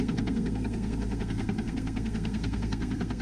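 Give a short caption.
Helicopter close by.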